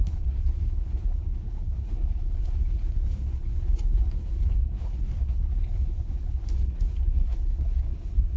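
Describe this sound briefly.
Car driving slowly.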